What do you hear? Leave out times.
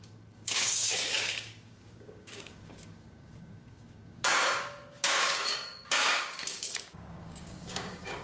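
Hammer strikes and metal clanks on a steel frame rail.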